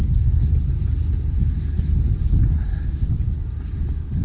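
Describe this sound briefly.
Wind buffeting the microphone: a loud, uneven low rumble throughout.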